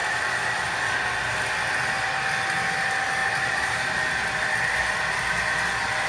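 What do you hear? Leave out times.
A steady mechanical whir with a faint hum, running evenly without change.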